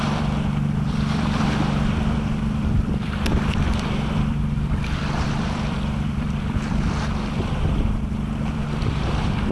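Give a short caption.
Wind buffeting the microphone over a steady low hum.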